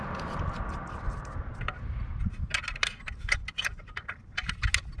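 Small quick clicks and rattles of hands handling a light bulb, lamp socket and wire connectors, sparse at first and coming thick and fast in the second half, over a low steady rumble.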